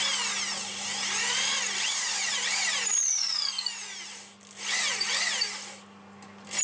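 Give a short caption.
Hand-held electric drill boring a wire hole into a walnut lamp base with a long twist bit.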